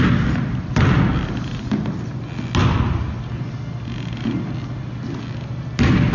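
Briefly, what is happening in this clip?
Basketballs bouncing on a hardwood gym floor: irregular thuds, each echoing in the hall.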